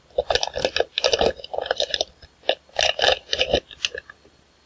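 Anti-static shielding bag crinkling and crackling as a small circuit board is pulled out of it, a run of crinkles that stops about four seconds in.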